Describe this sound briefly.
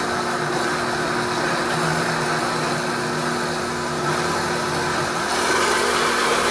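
Vitamix blender grinding a thick cashew and pine nut paste for a vegan cheese, a slow job.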